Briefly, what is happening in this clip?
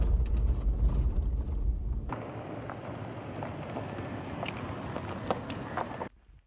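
A Toyota 4Runner driving on a rough gravel track.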